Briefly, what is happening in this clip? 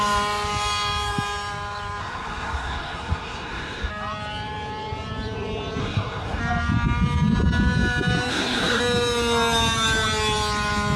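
A radio-controlled model airplane's motor and propeller whine overhead, the pitch rising and falling as it swoops and passes. It is loudest on three passes.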